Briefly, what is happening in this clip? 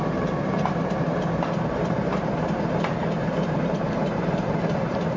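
BDŽ class 55 diesel locomotive's engine running steadily at low revs as the locomotive creeps slowly forward, with faint light clicking over the drone.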